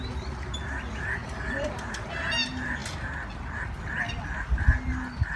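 An animal calling in a steady series of short, evenly spaced notes at one pitch, about two or three a second.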